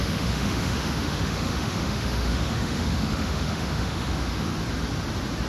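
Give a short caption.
Steady outdoor rushing noise, heaviest in the low end, with no distinct sounds standing out.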